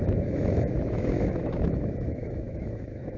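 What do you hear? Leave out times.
Quad bike (ATV) engine running while riding a dirt track, the revs rising and falling with the throttle.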